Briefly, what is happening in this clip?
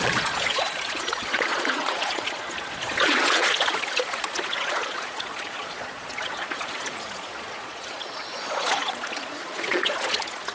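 Water sloshing and splashing around wading legs in a creek.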